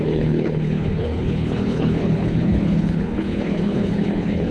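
A motor vehicle's engine idling steadily.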